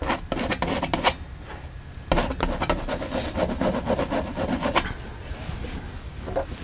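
Painting knife scraping and rubbing oil paint across a stretched canvas in short strokes, in two spells, with one brief last stroke near the end.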